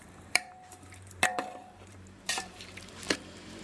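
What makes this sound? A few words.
cooking pot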